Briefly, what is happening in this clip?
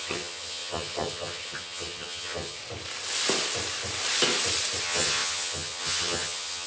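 Food stir-frying in a wok. A steady sizzle runs throughout, and a spatula scrapes and knocks against the pan again and again.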